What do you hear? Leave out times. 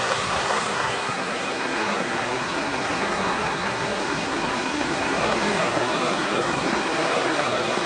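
Helicopter rotor and engine heard from inside the cabin with the door open as it descends to land.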